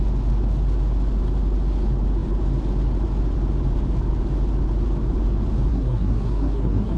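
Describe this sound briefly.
Steady low rumble of a car on the move, road and drivetrain noise heard from inside the cabin.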